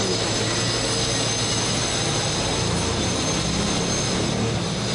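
Electric power drill running continuously with a high-pitched whine over a steady rushing noise.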